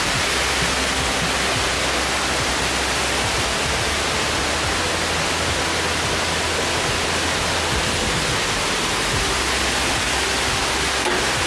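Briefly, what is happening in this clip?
A waterfall running: a steady, even rush of falling water.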